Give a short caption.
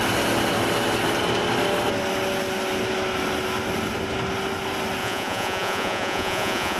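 Loaded sugar-cane wagons of a steam-hauled train rolling past, their wheels running over the track.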